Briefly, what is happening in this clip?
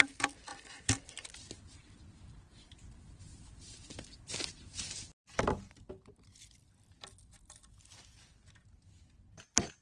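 Woodworking on logs: irregular knocks and clatter of logs being handled.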